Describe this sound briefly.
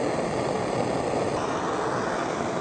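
Hand-held propane torch burning with a steady hiss while its flame heats a steel putty knife blade.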